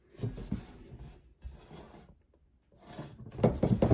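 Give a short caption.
Fine-mesh metal strainer shaken and tapped in a quick, steady rhythm over a stainless-steel pot to sift cassava flour through it.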